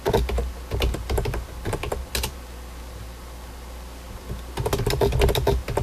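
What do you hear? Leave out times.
Typing on a computer keyboard: several quick flurries of keystrokes with pauses between.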